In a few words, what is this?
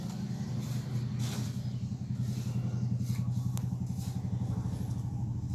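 engine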